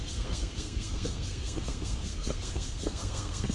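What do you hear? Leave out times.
Outdoor ambience on an exposed lookout: a steady low rumble of wind on the microphone under a constant high hiss, with a few faint ticks.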